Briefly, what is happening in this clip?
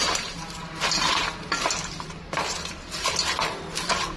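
Wooden chopsticks tossing a dressed seafood salad in a stainless steel bowl.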